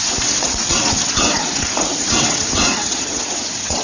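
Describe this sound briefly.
Onion and capsicum sizzling in hot oil in a kadai as they are lightly stir-fried, with a steady high hiss. A metal spatula scrapes and clicks against the pan now and then as it turns the vegetables.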